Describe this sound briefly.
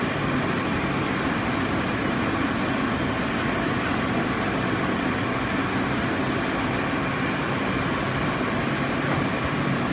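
Steady machine hum with several steady low tones over a hiss.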